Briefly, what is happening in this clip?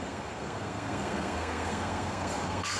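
Steady background hiss of a kitchen with a gas burner under an iron griddle, broken by a few sharp clicks and clinks of utensils.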